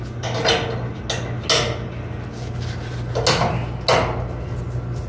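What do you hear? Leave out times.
Sharp clicks and knocks of hand work on a gas dryer's burner gas valve assembly as its solenoid coils are handled, about eight of them, some in pairs, over a steady low hum.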